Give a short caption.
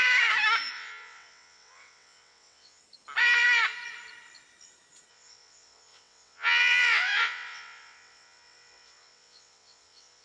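Red macaw (arara-vermelha) giving loud, harsh squawking calls.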